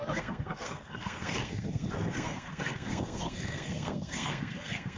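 Radio-controlled monster truck's motor revving up and down again and again, a run of rising and falling whines as it is driven hard on dirt.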